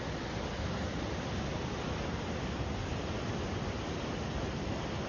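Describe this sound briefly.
Flood-swollen, muddy river pouring over a low dam in a steady, loud rush of water.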